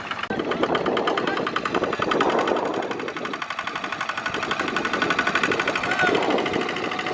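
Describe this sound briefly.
Single-cylinder diesel engine of a two-wheel walking tractor running steadily with a rapid knocking beat, working under load as the tractor struggles, stuck in sticky mud with a trailer of rice sacks.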